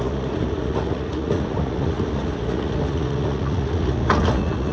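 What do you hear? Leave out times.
Interior noise of a moving double-decker bus.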